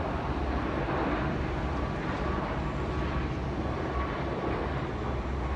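Jet engines of an airliner on final approach with its landing gear down: a steady rumbling noise with no sudden changes.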